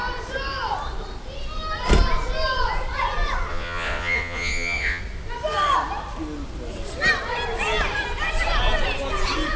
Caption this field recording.
Kids playing football in front of church, cars and motorcycles passing by, people chatting. Recorded with a SD mixpre6 with a a pair of 172 primos clippy (omni mics) in AB stereo setup.